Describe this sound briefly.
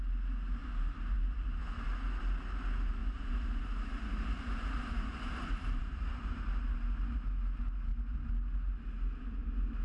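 A car's engine revving up and falling back again and again as it is driven hard through tight turns, heard from inside the cabin over a heavy low rumble and road noise. A few brief clicks are heard along the way.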